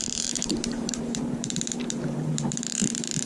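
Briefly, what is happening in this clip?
Charter Special TR 2000 lever-drag conventional fishing reel being cranked in spurts, its gears whirring and clicking as line is wound in on a hooked ling cod.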